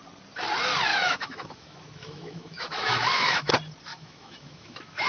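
Cordless drill-driver driving screws to fix a straight cup hinge onto a melamine cabinet door: three short runs of motor whine, each under a second, with a sharp click just after the second.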